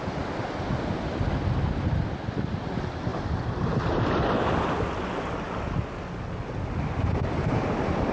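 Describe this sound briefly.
Wind buffeting the camera microphone.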